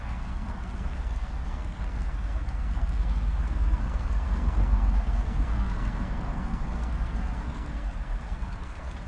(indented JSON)
{
  "title": "Utena, Lithuania, under the pedestrians bridge",
  "date": "2018-07-17 18:15:00",
  "description": "listening under oedestrians bridge. the road is near",
  "latitude": "55.50",
  "longitude": "25.58",
  "altitude": "106",
  "timezone": "Europe/Vilnius"
}